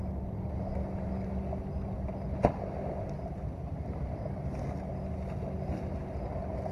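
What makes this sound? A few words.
engine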